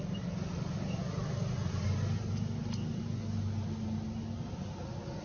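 A low, steady engine hum, like a motor vehicle running close by, swelling a little in the middle and easing toward the end.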